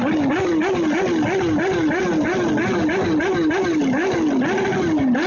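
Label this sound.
wail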